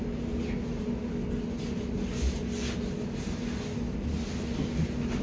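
Steady two-tone electrical hum with ventilation noise inside a Hamburg U-Bahn DT5 car standing at a platform, with a few faint clicks.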